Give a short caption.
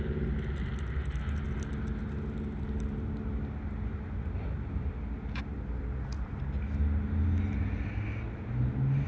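Steady low rumble of a motor vehicle's engine.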